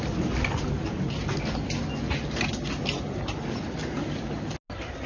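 Outdoor background noise: a steady low rumble with scattered short clicks and ticks. The sound cuts out for a moment near the end.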